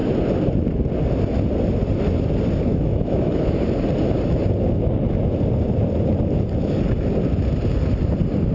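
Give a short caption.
Steady low wind rumble buffeting a camera microphone carried by a skier going downhill, with faint hiss from skis sliding on packed snow.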